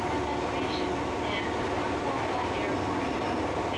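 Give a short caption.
Cabin sound of a Fukuoka City Subway 1000N series car running between stations.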